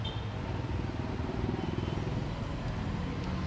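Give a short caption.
Steady city street traffic: the engines of passing cars and motorcycles with a continuous low rumble.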